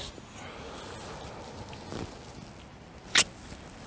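Soft movement and clothing sounds as a woman in a fleece robe leans over and embraces a seated man. One sharp, very short rustle comes about three and a half seconds in.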